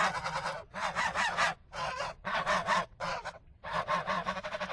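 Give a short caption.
A flock of geese honking.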